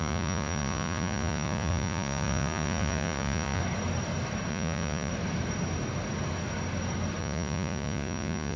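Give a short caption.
Boeing 929 Jetfoil's gas turbines running with a steady low hum and a thin high whine while the craft comes in hull-borne.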